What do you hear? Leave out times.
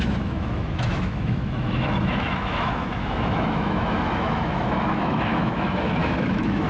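Pickup truck engine running steadily, the sound swelling and dipping in level without stopping.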